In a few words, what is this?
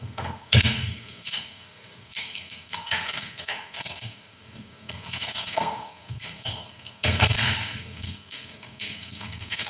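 hand tool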